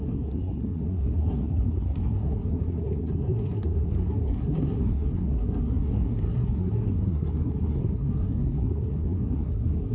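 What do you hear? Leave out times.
Cabin noise of an Airbus A320-232 with IAE V2500 engines on final approach and touchdown, heard from a window seat over the wing: a loud, steady rumble with a steady whine that drifts slightly lower.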